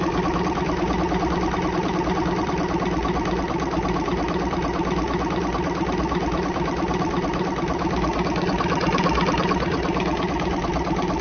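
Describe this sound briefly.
Small 12-volt air compressor motor in a portable jump starter box running steadily with a fast, even pulsing. It runs barely, and the owner takes the motor to be tight after being seized.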